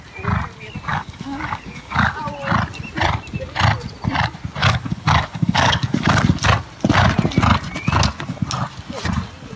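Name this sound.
horse hooves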